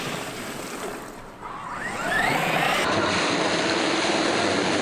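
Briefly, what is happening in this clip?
Traxxas X-Maxx RC monster truck's electric motor whining through a puddle, with a steady rush of water spray from the tyres. The whine dips.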